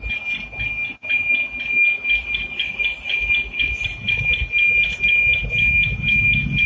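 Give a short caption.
NOAA 19 weather-satellite APT signal demodulated by the SDR receiver: a steady high tone near 2.4 kHz pulsing in a fast, even beat, the tick-tock of the image lines being received. A few sharp clicks cut through it.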